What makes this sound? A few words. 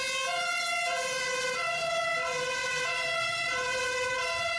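fire engine siren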